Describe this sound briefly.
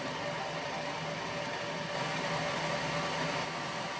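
Metal lathe running under power while a carbide tool turns down the threaded shank of a steel M12 socket head cap screw to make a press-fit pin, the cut shearing off long stringy swarf.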